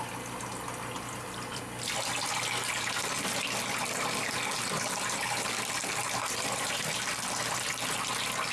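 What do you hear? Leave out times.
Bathtub faucet running, water rushing steadily into the tub.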